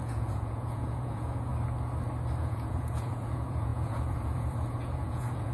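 Hamburger buns toasting face down in burger grease in a cast iron skillet on a gas stove: a soft, even sizzle with a few faint crackles, over a steady low hum.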